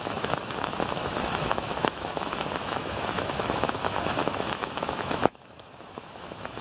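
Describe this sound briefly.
Hailstorm: hail mixed with rain falling and striking the ground, pavement and brush, a dense steady hiss of many small impacts. It dips in level briefly a few times.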